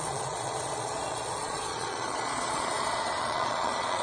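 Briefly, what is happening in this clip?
Hot-air popcorn maker (1100 W) running, its fan blowing a steady hair-dryer-like whir.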